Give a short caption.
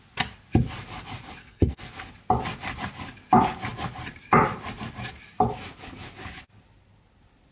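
Wooden rolling pin rolling spinach pasta dough thin on a floured wooden cutting board.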